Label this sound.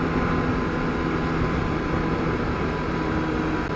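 motorcycle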